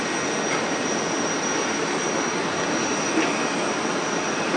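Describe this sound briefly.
Airbus A350-900's Rolls-Royce Trent XWB turbofans running at taxi idle as it passes: a steady rushing hiss under a high, steady whine.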